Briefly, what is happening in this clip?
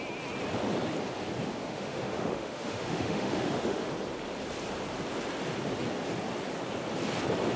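Sea surf.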